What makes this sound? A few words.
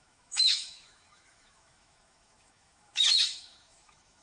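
parakeet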